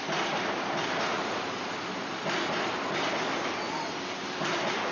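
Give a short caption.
Loud, steady rumbling background noise of a busy covered market.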